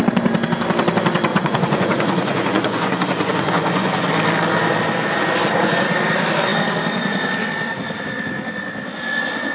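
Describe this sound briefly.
Firefighting helicopter flying in close and passing overhead.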